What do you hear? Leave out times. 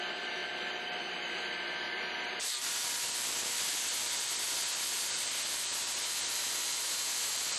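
A 1,000-watt synchronous rotary spark-gap transmitter. Its 3,600 rpm synchronous motor runs up with a steady hum.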